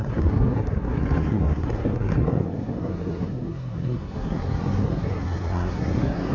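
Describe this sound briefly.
Yamaha YS 125's single-cylinder four-stroke engine running through a LeoVince aftermarket exhaust, pulling on a climb, its pitch dropping and rising again a couple of times, with wind noise on the helmet-mounted microphone.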